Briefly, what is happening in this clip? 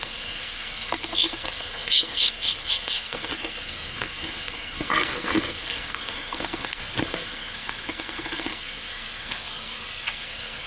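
A two-month-old baby's small sounds: soft grunts and mouth noises.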